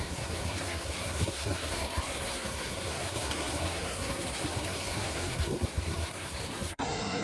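Loud, steady rush of a waterfall in flood, its muddy water and spray pouring through the forest, with wind buffeting the microphone. The sound drops out for an instant about six and a half seconds in, then the same rush carries on.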